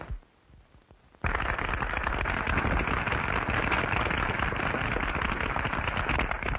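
Crowd applauding: a dense, even patter of many hands clapping that starts abruptly about one and a half seconds in, holds steady for about five seconds and stops suddenly, after a short orchestral ending fades out.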